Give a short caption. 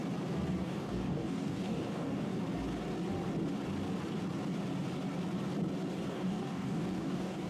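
Steady, unbroken engine and road noise of a moving vehicle, with a strong low hum and no pauses or distinct events.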